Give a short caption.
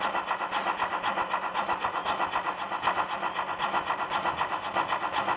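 Model locomotive of a class 80 tank engine running along the track, heard from right behind it: a steady whir of its small electric motor and gearing with a fast, dense rattle of wheels over the rails.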